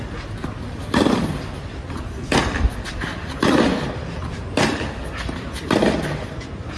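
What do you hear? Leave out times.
Tennis ball struck back and forth with rackets in a fast baseline rally on a clay court.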